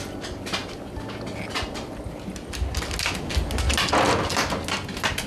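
A dog's claws clicking and tapping on a wooden floor as it walks, the taps coming quicker and louder about halfway through.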